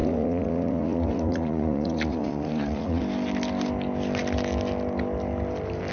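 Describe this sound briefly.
A steady, engine-like hum runs throughout.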